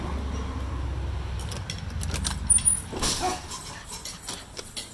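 A low rumble dies away in the first two seconds. Then come a few separate knocks and clicks, the loudest about three and four seconds in, as the front door is shut and locked.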